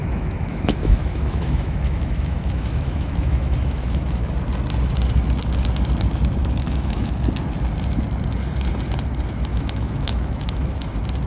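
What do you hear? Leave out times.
Branches and twigs burning in a metal drum: a steady low rush of flame with many sharp crackles and pops.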